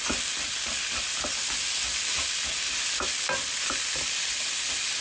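Diced mushrooms and green peas sizzling in oil in a nonstick frying pan while a wooden spatula stirs them. The spatula knocks against the pan several times, loudest twice in quick succession about three seconds in.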